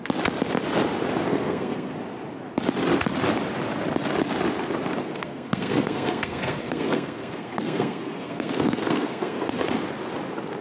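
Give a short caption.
Aerial fireworks display.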